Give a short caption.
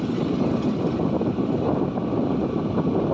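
Motorcycle under way at a steady speed: engine and wind rushing over the microphone.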